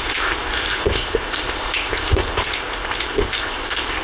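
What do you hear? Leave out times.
Close-miked chewing and mouth sounds of two people eating rice and chicken curry with their hands, with many small wet clicks.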